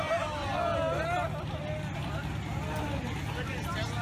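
Car engines running at low revs with a steady exhaust rumble as cars pull slowly out, under a crowd of many voices talking and calling out.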